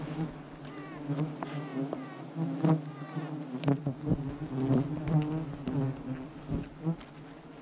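A dense swarm of giant honey bees buzzing around their open combs: a steady low drone, with single bees whining past close by now and then. A few light knocks come through as well.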